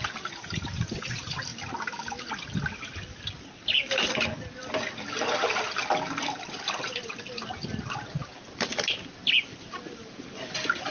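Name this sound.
meat preparation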